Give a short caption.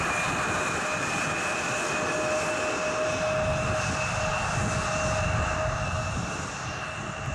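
Embraer E170 regional jet's turbofan engines running with a steady high whine over a rushing roar.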